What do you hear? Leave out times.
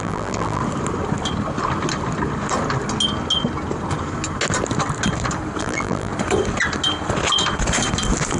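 Fishing reel clicking in short irregular runs as it is cranked against a hooked king salmon, with a steady hiss of wind and water throughout.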